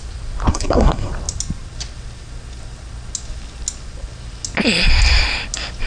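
Computer mouse clicking and a few keystrokes as values are entered in a software dialog: scattered short sharp clicks. Two louder breath-like noises from the person at the computer, about half a second in and from about four and a half seconds in, stand out above the clicks.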